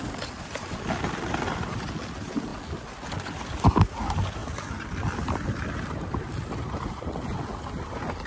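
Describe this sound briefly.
Dog sled running along a snowy trail behind its husky team: a steady rushing of the sled over the snow, mixed with wind on the microphone.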